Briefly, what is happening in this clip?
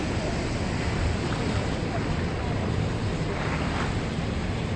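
Steady rushing of the Rhine Falls and the churning white water below them, with wind buffeting the microphone.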